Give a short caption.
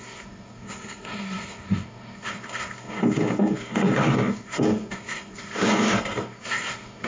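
Heavy old cement floor tiles being slid across a bare subfloor and set down against one another: gritty scraping in irregular bursts, with an occasional sharp knock as tile meets tile.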